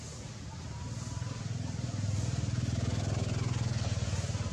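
Low engine rumble of a passing motor vehicle, swelling from about a second in, loudest around three to four seconds, then fading.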